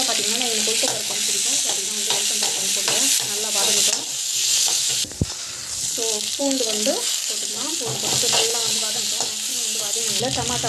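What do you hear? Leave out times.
Chopped onion, dried red chillies and dal sizzling as they fry in hot oil in a pan, with a steel spoon scraping and stirring them continuously.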